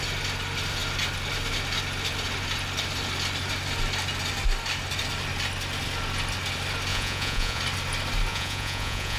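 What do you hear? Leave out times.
Ford 2910 tractor engine running steadily while it drives a New Holland small square baler picking up hay, with the baler's mechanism clattering throughout and a few sharp knocks.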